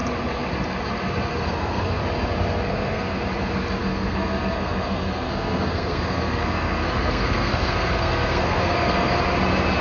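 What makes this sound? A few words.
loader engine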